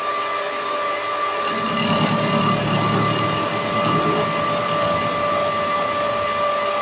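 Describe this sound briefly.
Metal lathe running with a steady machine whine while a turning tool faces a large spinning steel disc.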